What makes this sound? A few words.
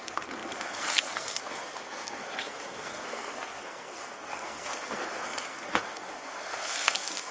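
waves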